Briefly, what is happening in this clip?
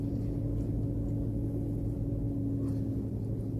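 Steady hum inside a car's cabin, a held mid tone over a deeper one.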